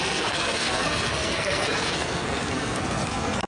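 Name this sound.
river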